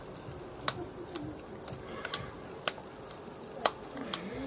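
Wet hands patting and shaping minced meat into a cutlet, a few short smacks of the meat between the palms, with a pigeon cooing faintly near the start and again near the end.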